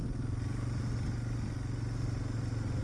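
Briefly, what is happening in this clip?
Suzuki KingQuad 4x4 ATV's single-cylinder engine running steadily at cruising speed, heard from the rider's seat.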